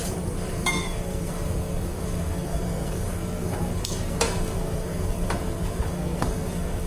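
Metal tongs clinking and scraping against a stainless steel hotel pan as sauce-coated pork spareribs are lifted out, a handful of short sharp clinks at irregular times over a steady background hum.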